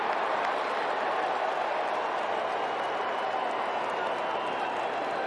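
Ballpark crowd noise: a steady, even din from the stadium crowd with no single event standing out.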